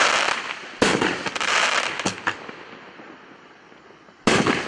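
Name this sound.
fireworks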